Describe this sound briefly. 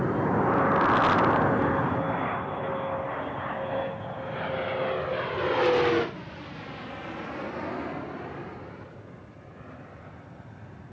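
Jet aircraft passing over the runway.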